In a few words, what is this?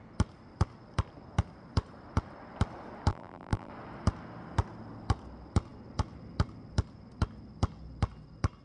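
basketball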